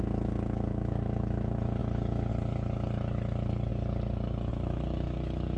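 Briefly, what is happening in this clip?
A small engine running steadily.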